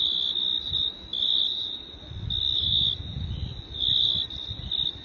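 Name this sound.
insect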